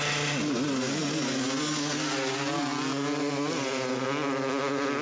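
250-class two-stroke dirt bike engines revving hard at a drag race start, their pitch swooping up and down as the bikes launch and pull away.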